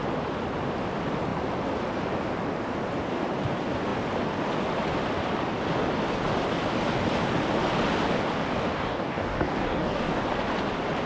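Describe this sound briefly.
River whitewater rushing steadily, heard from a kayak in the rapid.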